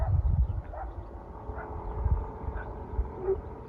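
Low wind rumble on the microphone outdoors, with faint short animal calls repeating about once a second in the distance.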